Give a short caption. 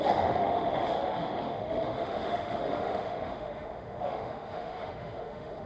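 Ice hockey skates scraping and carving on rink ice, with sharp clacks of sticks and puck now and then.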